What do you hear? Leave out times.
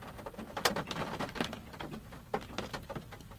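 Rain pattering on a car's roof and windshield, heard from inside the car, with many small drop ticks.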